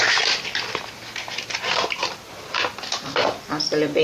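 Cardboard perfume box being opened and handled, with the bottle slid out: a burst of rustling and scraping in the first half-second, then a few shorter scrapes and knocks.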